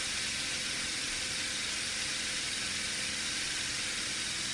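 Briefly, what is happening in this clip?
Car engine idling with one fuel injector unplugged, an injector misfire, under a loud steady hiss that drowns out the engine's low hum.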